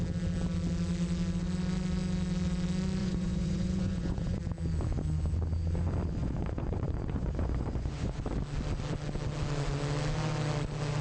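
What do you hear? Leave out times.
Quadcopter's electric motors and propellers buzzing, heard from the camera on the craft.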